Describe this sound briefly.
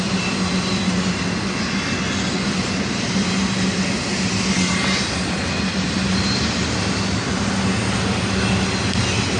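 Cars of an empty intermodal freight train, flatcars with folded-up trailer hitches, rolling past close by.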